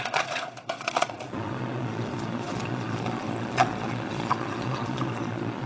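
Ice cubes clattering off a scoop into a plastic cup for about a second and a half, then water poured steadily from a plastic pitcher over ice into plastic cups, with an odd clink of shifting ice.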